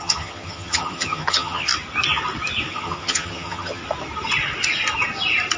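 Close-up eating sounds: wet chewing and mouth noises broken by many sharp, irregular lip-smacking clicks, busier in the second half.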